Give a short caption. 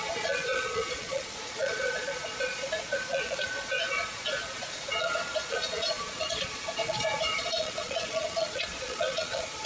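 Many cowbells clanking at irregular moments, several bells of different pitches ringing over one another in a continuous jangle.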